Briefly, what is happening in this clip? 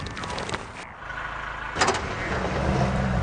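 A car engine running.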